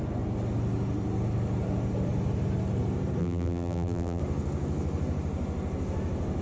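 An engine running steadily: a low, even drone with a fast regular pulse.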